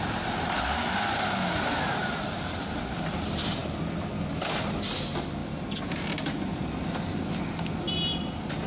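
Heavy diesel engines running steadily: the loaded flatbed lorry and the backhoe loader, with the engine note swelling briefly about half a second in. A few sharp knocks and a short high chirp near the end.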